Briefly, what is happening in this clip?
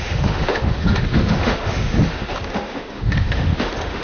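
Wind buffeting the microphone of a camera riding on a mountain bike, over the rolling of the tyres on dirt and dry leaves, with frequent rattles and knocks as the bike goes over bumps on forest singletrack.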